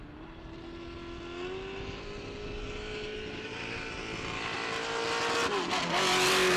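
Trophy truck's engine running hard, its pitch slowly climbing, then dipping sharply near the end. A loud rush of tyre and dirt noise follows as the truck passes close.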